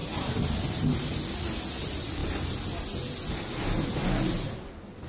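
Compressed air hissing steadily, then cutting off abruptly near the end.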